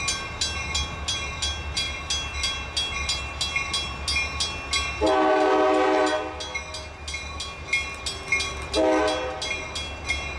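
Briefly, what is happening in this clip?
Grade-crossing warning bell ringing steadily in rapid even strokes as CSX GP40-2 diesel locomotives approach, their low engine rumble building.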